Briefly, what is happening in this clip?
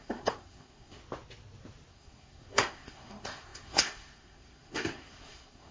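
Golf clubs striking balls off practice mats.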